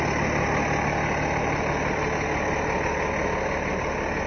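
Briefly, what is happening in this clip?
Large diesel engine of a John Deere-powered Rába articulated tractor running steadily.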